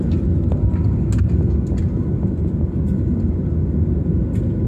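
Jet airliner cabin noise during the landing roll: a steady low rumble of the engines and the wheels running on the runway, with a few faint rattles.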